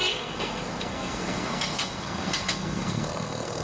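Steady road traffic noise with a short, high horn toot at the very start and a few sharp clicks around the middle.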